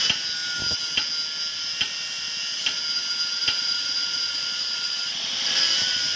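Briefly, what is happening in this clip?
Handheld electric angle grinder with a grinding disc running against the steel of a sawmill bandsaw blade, grinding the blade's end as a step in jointing it.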